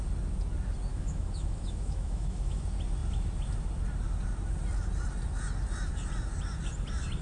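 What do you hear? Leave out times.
Marsh ambience: many wild birds calling, with repeated rapid trills and chattering notes, over a steady low rumble.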